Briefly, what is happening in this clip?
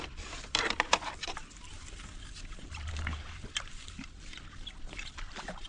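A hooked fish, about 600–700 g, splashing at the water's surface as it is played on a pole rod and drawn toward a landing net. The splashes come as irregular sharp strokes.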